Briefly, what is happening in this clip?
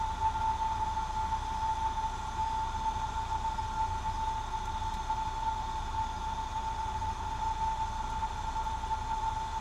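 Cessna 150J's Continental O-200 four-cylinder engine and propeller running steadily, heard inside the cabin as a constant drone. A steady high-pitched tone runs through it.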